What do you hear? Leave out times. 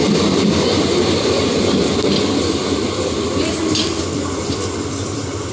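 Passenger train coaches rolling past on the rails as the train departs: a steady rumble and clatter of wheels on track. It grows a little louder.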